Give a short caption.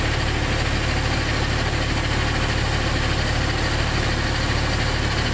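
Engine running steadily with a low hum, under a continuous hiss of water spray and wind.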